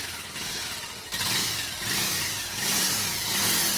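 Bajaj Pulsar 150's single-cylinder four-stroke engine running, revved up and down a few times with the throttle.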